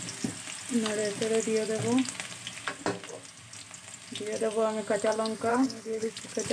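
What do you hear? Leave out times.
Sliced onions sizzling and crackling in hot oil in a wok, with a metal spoon stirring and scraping the pan in strokes that come and go.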